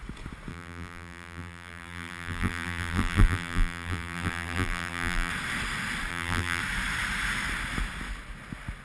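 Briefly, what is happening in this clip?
Wind rushing over the microphone and skis hissing and scraping on packed snow during a fast downhill ski run.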